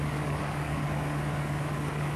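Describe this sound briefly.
Truck's diesel engine idling steadily, an even low hum.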